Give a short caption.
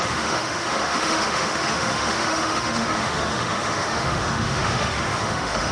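Heavy thunderstorm downpour: a dense, steady rush of pouring rain and wind.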